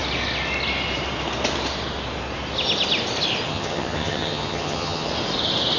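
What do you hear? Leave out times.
Forest ambience.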